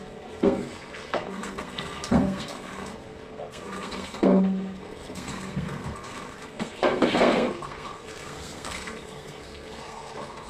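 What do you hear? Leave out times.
Tap water running into a kitchen sink while dishes are washed by hand.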